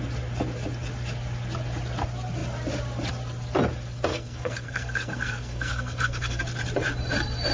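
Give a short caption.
Rapid scraping and rubbing of a knife working over a rock bream.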